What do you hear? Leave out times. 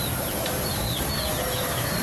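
Birds in the background.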